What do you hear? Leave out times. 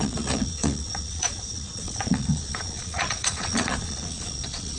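Scattered light clicks and taps from tools and small engine parts being handled during camshaft position sensor work.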